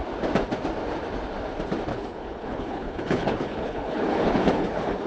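Train running on rails, a steady rumble with irregular clacks of the wheels over the track, slowly growing louder.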